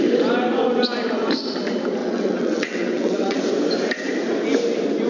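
Several sharp metallic clicks scattered through, from foil blades meeting during a fencing bout, over a murmur of voices in a large hall.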